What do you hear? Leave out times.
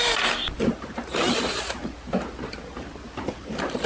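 Cordless drill/driver whirring in four short bursts as it backs screws out of a power amplifier's metal rear panel. Scattered clicks and a sharp knock come from the metal chassis being handled.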